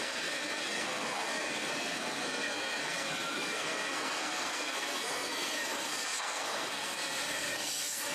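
Freight train of tank cars and covered hopper cars rolling past close by: a steady rumble of steel wheels on rail with thin high wheel-squeal tones over it, and a single knock about six seconds in.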